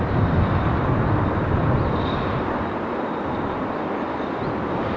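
EH500 electric locomotive and its container freight train approaching from a distance, a steady running noise of the train on the rails.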